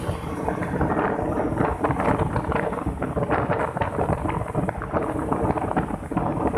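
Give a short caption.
Wind buffeting the microphone of a camera on a moving motorcycle, a loud rough rumble with crackles, with a steady engine hum underneath.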